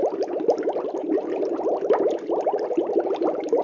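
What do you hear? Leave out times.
Aquarium water bubbling steadily.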